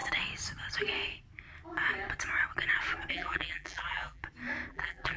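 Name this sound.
whispering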